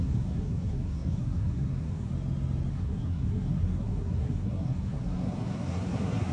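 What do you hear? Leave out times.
Datsun 280Z's swapped-in Nissan RB straight-six engine droning steadily at about 1,900 rpm while cruising near 50 mph, heard from inside the cabin with road noise.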